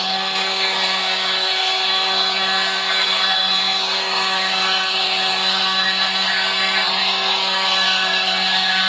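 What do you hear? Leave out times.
A CNC router's handheld-router spindle running at a steady high speed while its small bit mills a clock gear out of a wooden sheet. The sound is a steady whine with a lower hum and the hiss of the bit cutting.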